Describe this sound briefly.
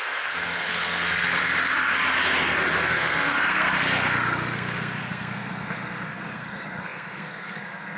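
Road vehicles passing one after another, each tyre-and-engine sound swelling and fading.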